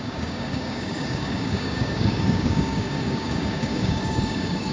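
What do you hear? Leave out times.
Italo EVO (ETR 675) high-speed electric train running slowly through the station with a steady rumble from its wheels on the track.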